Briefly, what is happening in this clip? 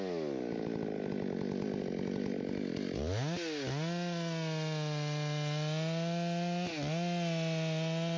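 Stihl MS 661 two-stroke chainsaw cutting into a white fir trunk at full throttle, its pitch dipping and recovering again and again.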